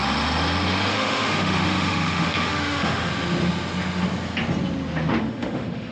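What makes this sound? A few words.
dump truck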